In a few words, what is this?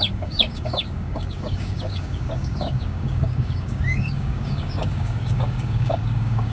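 chickens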